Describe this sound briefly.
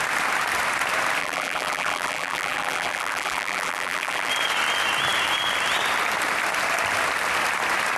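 Audience applauding steadily in a concert hall, a dense even patter of many hands clapping.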